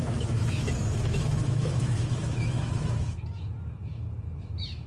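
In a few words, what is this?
bird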